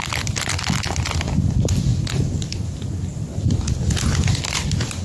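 Plastic chocolate-bar wrapper crinkling close to the microphone as the bar is bitten and eaten, in irregular clusters of crackles, densest in the first couple of seconds and again about four seconds in.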